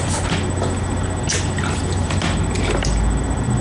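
About five short, soft lip smacks spaced irregularly: a woman kissing at a Great Dane.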